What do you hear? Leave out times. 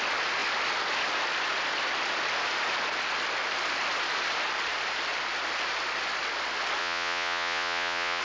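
Large audience giving a standing ovation: dense, steady clapping with no break.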